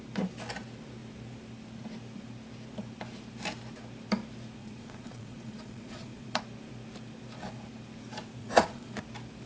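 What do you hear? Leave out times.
Irregular clicks, taps and scrapes of a knife blade being worked around the seam of a plastic external hard-drive enclosure, prying the glossy shell off the vented body so that its plastic snap clips pop and crack, with a few louder cracks. A faint steady low hum underneath.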